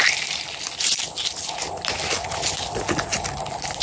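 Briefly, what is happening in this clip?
Slime being pressed and squeezed by hand.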